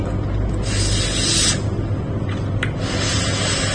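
A short clink of a metal fork against a ceramic spoon, then two hissing slurps of noodles being sucked into the mouth, the first about a second in and the second about three seconds in.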